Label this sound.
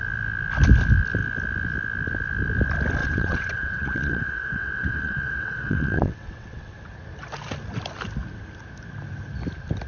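dog splashing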